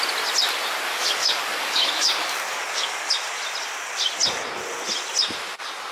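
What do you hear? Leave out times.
Eurasian tree sparrow chirping.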